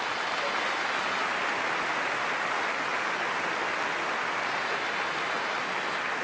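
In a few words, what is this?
audience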